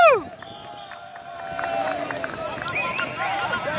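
One loud yell at the start, rising and falling in pitch for about half a second. Then, from about two seconds in, several players call and shout over each other during an outdoor football game, with scattered sharp knocks.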